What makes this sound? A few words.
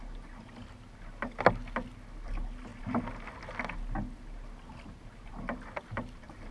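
kayak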